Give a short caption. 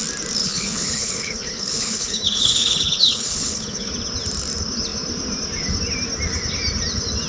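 Insects shrilling steadily in riverside vegetation.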